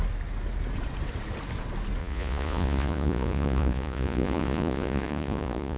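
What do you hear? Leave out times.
Jeep Wrangler driving through a deep muddy puddle.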